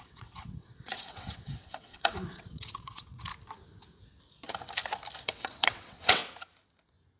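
Hands working soil in a plastic pot: irregular rustling and crinkling of the plastic and scraping of loose soil, with a few sharp clicks.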